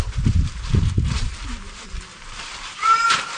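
A single short, high animal call about three seconds in. It follows low rumbling noise in the first second and a half.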